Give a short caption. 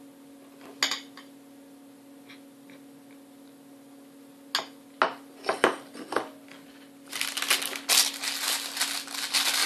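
Plastic cracker bag crinkling as it is handled, in two long stretches, between sharp clinks and knocks of a ceramic bowl and a glass beer mug on a wooden table. A steady low hum runs underneath.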